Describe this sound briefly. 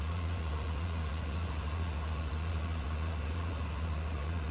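Renfe class 592 diesel multiple unit drawing into the station and standing alongside the platform, its underfloor diesel engines running with a steady low drone.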